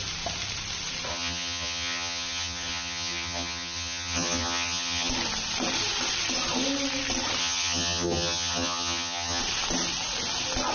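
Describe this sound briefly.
Chopped cauliflower greens sizzling in hot oil in a metal kadai, with a steady hiss.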